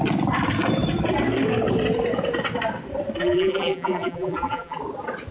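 A person's voice, low and rough, without clear words, with a few rising and falling pitch glides.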